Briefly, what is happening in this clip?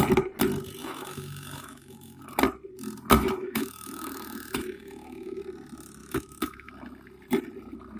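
A Beyblade Burst top and a small homemade top spinning and colliding in a plastic dish stadium.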